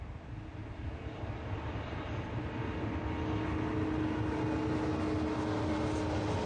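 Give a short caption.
A heavy coal train hauled by a pair of Queensland Rail electric locomotives approaching and passing close by: a low rumble with a steady hum of several tones, growing steadily louder as the locomotives draw level and the loaded coal wagons start rolling past.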